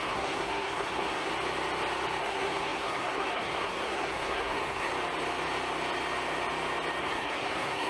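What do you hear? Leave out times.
Small gasoline engine of a portable band sawmill running steadily under load as the band blade cuts lengthwise through a log.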